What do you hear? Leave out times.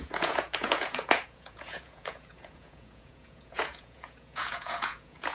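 Irregular crinkling and crunching bursts from a jelly bean bag being rummaged close to the microphone as the next bean is picked out.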